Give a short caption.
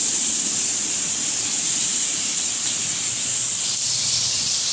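Steady outdoor hiss, slowly fading.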